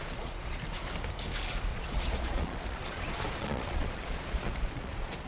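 Strong wind buffeting the microphone with a low rumble, over small waves washing onto a shingle beach, with a few short clicks.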